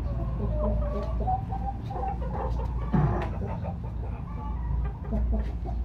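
Chickens clucking: a scattering of short calls throughout.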